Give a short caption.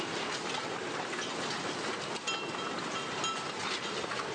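Loaded sugar-cane wagons on narrow-gauge track rolling past behind a fireless steam locomotive.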